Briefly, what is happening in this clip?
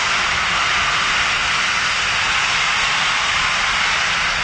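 Steam hissing from A1 Pacific locomotive 60163 Tornado, a loud, steady hiss that starts suddenly and holds without a beat.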